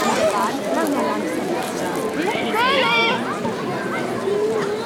Neu-Ulm, Deutschland - Summer Kids
A small Lake where kids and people are playing and chilling
Neu-Ulm, Germany, August 2012